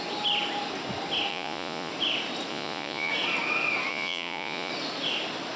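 Dawn chorus of tropical forest birds, one bird repeating a short high call about once a second, with another bird's longer call in the middle.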